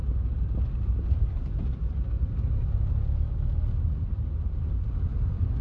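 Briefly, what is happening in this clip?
Car driving along a street.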